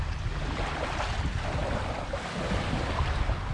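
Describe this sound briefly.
Sea waves washing onto the shore.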